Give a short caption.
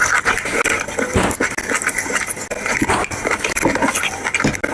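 Close-up eating sounds: wet chewing and lip-smacking on mutton curry and rice, with the cooked meat being torn apart by hand and scattered sharp clicks.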